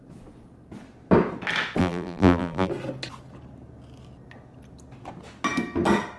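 Kitchen clatter of cups and dishes knocked and set down on a countertop: a run of sharp knocks and clinks starting about a second in, then a shorter burst a little past the middle, over a low steady hum.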